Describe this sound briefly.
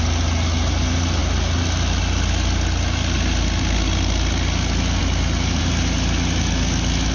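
Diesel engines of two crawler dozers, an Allis-Chalmers HD-16 and a Caterpillar D8, running steadily as the machines push dirt with their blades.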